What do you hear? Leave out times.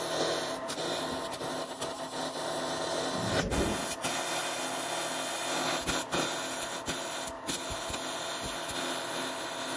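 TIG welding arc on aluminium: a steady electric buzz with an even, layered tone, the AC arc fusing an aluminium tube to an aluminium flange.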